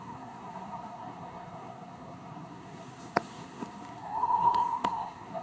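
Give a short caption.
Screech owls trilling.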